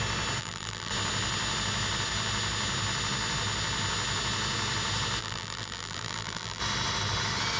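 An electric woodworking power tool running steadily: an even whirring hiss with thin high tones over it, one of which steps up in pitch near the end.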